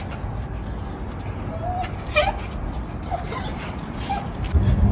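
A dog whimpering in short, high whines, one sliding sharply upward about halfway through. A low steady hum comes in near the end.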